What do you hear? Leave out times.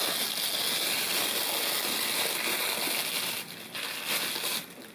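Plastic cling film crinkling and rustling as hands peel it off a block of frozen semifreddo, with a few short pauses.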